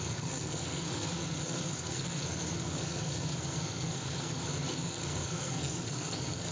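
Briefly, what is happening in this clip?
Steady low hum with an even hiss over it, as onions, tomatoes and ginger-garlic paste fry in a kadai.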